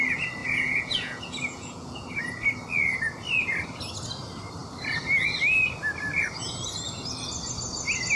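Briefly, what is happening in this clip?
Several small birds chirping and singing continuously, with many short rising and falling calls, over a steady low background hiss.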